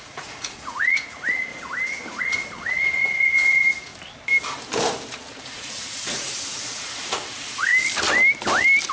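A person whistling to call a group of mink to follow. There are two runs of short swooping whistles, each dipping and rising back to the same high note, and each run ends on a longer held note. A thump sounds between the two runs.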